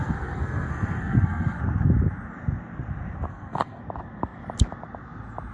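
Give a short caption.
Wind buffeting the microphone in irregular low gusts.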